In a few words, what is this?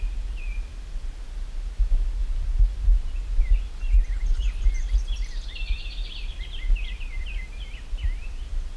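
songbird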